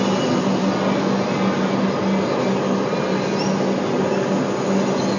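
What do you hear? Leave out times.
Melbourne Metro electric suburban train standing at a station platform: a steady low electrical hum with a slightly pulsing tone, over general station noise.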